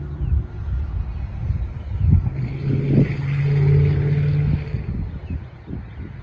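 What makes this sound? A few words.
engine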